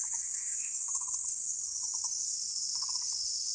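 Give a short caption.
Steady high-pitched insect chorus, like crickets or cicadas, throughout.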